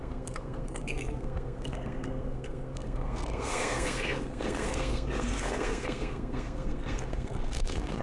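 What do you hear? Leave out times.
Close-up mouth sounds of a person eating instant noodles: several noisy bursts of slurping strands, with chewing between them.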